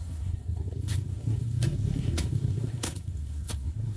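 A hand blade slashing through short grass in regular strokes, about three every two seconds, each a short sharp swish, over a steady low rumble.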